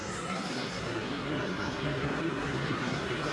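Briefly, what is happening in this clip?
An electric locomotive hauling a long freight train of hopper wagons approaches.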